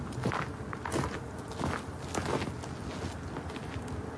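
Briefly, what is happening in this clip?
Wood fire in a steel-drum burn barrel crackling quietly.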